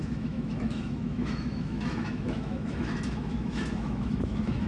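Passenger train coaches rolling slowly past, their steel wheels clicking irregularly over rail joints above a steady low rumble.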